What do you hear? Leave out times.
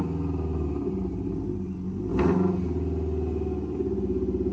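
Modified Subaru Impreza WRX's flat-four engine idling steadily.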